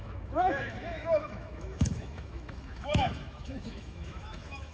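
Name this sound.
football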